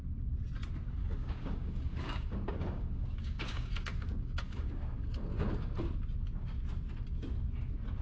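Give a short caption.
Ruger 10/22 rifle being handled: scattered sharp clicks and knocks from its magazine and action, over a steady low hum.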